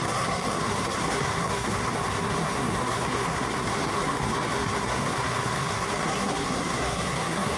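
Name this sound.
truck engine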